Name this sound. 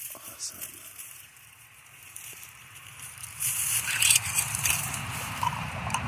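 pine needles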